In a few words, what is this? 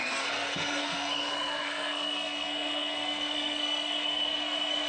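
air inflator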